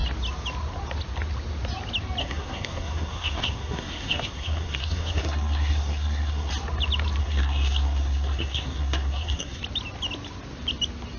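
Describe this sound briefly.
Ducklings peeping faintly.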